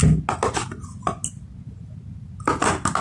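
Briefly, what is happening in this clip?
Small clicks and scrapes of a plastic yogurt cup being opened and its vanilla yogurt spooned out with a metal utensil into a plastic mixing bowl.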